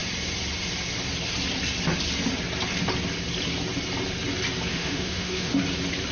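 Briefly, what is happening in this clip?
Kitchen faucet turned on and running steadily into a stainless steel sink while a spatula and hands are rinsed under it, with a few small knocks.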